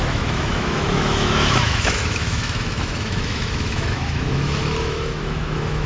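City street traffic: car engines running close by, with a louder swell about one and a half seconds in.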